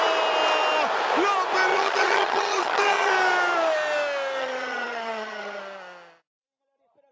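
A football commentator's long drawn-out shout, falling slowly in pitch, over stadium crowd noise, as a left-footed shot is struck. It cuts off suddenly about six seconds in.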